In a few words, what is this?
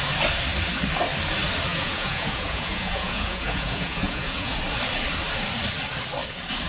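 background noise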